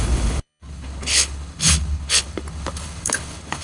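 Slime squished by hand, then after a short break a run of soft crinkly swishes and crackles, with two sharp snaps about three seconds in, as a crusted 'iceberg' slime is pressed with the fingers.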